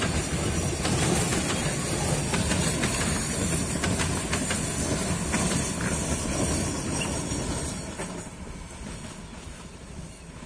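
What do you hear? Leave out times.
Loaded freight wagons rolling past at speed: a loud, steady rush and rumble of steel wheels on the rails.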